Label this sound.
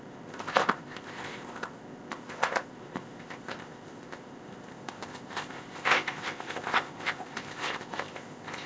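plastic envelope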